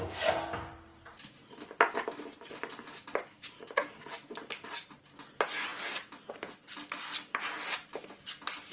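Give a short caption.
Steel putty knife packing thick drywall mud into a gap in an inside drywall corner: a long series of short, irregular scrapes and taps of the blade against the board and the mud.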